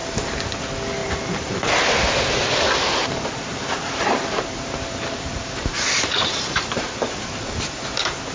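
Cardboard graphics-card packaging being handled: a knock about one and a half seconds in, then a sliding rustle as the inner box comes out of its sleeve, followed by scattered taps and rustles of the box lid and foam.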